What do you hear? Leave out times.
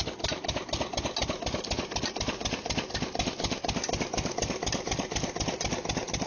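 Old Lister-type single-cylinder diesel engine running steadily with a regular, even exhaust beat, under load driving an irrigation water pump.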